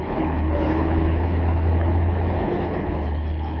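Steady low engine rumble with street traffic noise, the low hum shifting pitch a couple of times and briefly dropping out near the end.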